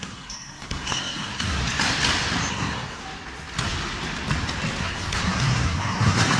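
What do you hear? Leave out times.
A basketball bouncing on a wooden gym floor as players run and dribble, with running footsteps and a few short high sneaker squeaks.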